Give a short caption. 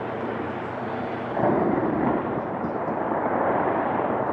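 Skyscraper fireworks display heard from a distance: a continuous rumble of bursting shells and crackle.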